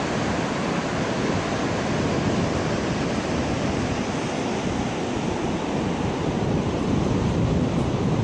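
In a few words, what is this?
surf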